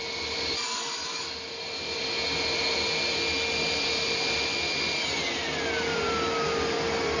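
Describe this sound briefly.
AMF radial arm saw running with its dust collection drawing air.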